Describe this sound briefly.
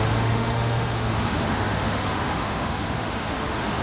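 Steady vehicle and traffic noise.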